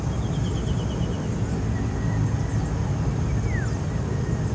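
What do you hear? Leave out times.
Outdoor dawn ambience.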